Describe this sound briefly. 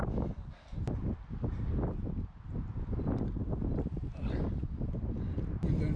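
Wind rumbling on the microphone, with an exhausted man's groans and heavy breathing after an all-out mile run.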